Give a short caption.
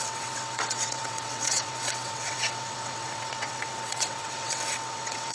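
Plastic phone belt clip with a built-in stand being handled and worked: scattered light clicks and rattles.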